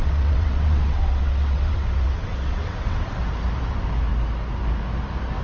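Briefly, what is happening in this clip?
City road traffic going by, a steady mix of engines and tyre noise.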